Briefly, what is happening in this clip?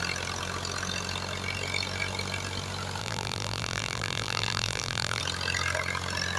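Al-Ghazi 65 hp diesel tractor running steadily under load, driving a Batala wheat thresher from its belt pulley; the engine's low drone mixes with the whirring of the threshing drum and blower.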